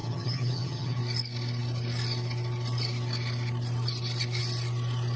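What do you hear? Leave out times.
Benchtop drill press running with its bit cutting into flat steel bar: a steady motor hum with scratchy cutting noise over it.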